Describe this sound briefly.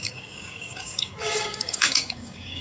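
Hand work with a hot glue gun and corrugated cardboard: scattered light clicks and rustles.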